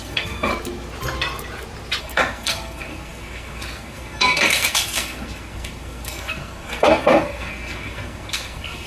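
Cutlery clinking and scraping on plates and bowls during a meal, in scattered short clinks, with two louder sharp knocks close together about seven seconds in.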